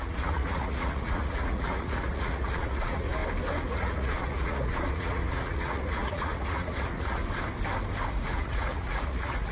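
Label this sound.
wind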